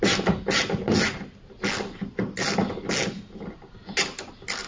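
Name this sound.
ratchet wrench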